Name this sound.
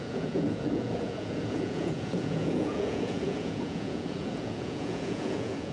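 electric train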